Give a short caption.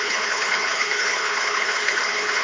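Syvio 600W personal blender's motor running steadily at full speed.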